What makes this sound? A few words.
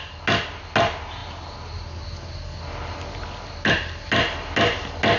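wood striking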